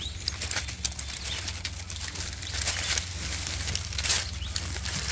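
Green leaves and stems brushing and rustling against the camera as it pushes through undergrowth, with irregular crackles of dry leaf litter. Underneath runs a steady low hum that stops shortly before the end.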